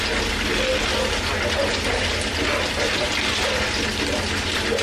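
Pan of onions and green peppers bubbling in liquid while pieces of fried rabbit are pushed off a wire fry basket into it with a spatula, with a few light clicks.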